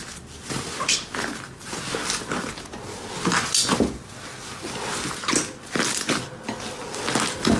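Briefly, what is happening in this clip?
Hands squeezing and kneading a large, air-filled fluffy slime, giving a dense run of crackling pops and clicks.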